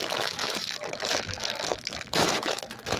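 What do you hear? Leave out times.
Clear plastic packaging of a pair of slipper socks crinkling and crackling as it is handled close to the microphone.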